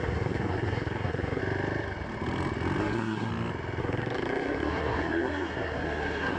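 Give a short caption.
Off-road vehicle engine running under varying throttle.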